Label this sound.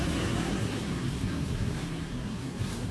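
motor vehicle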